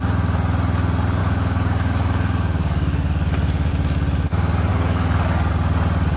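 Ski-Doo snowmobile engine running steadily as the machine rides along a trail, with a brief dip in pitch near the end.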